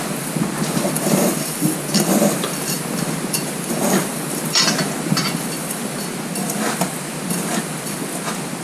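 Hands pressing a fish fillet into dry panko breadcrumbs in a stainless steel bowl: soft rustling and scraping of the crumbs, with a few light clicks against the bowl, the sharpest about four and a half seconds in.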